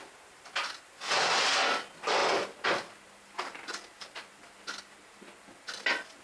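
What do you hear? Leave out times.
Off-camera rummaging for another baking tray: a drawer sliding open and shut, with scrapes and clatters of kitchenware.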